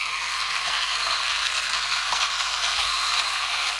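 1984 Tomy Dingbot toy robot's battery-powered motor and gear train running steadily with an even, loud whirring gear noise just after being switched on. The freshly cleaned and greased mechanism is working again.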